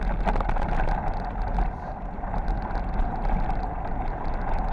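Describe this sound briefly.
Bicycle rolling down a gravel dirt track, a steady rumble and rattle with wind buffeting the microphone.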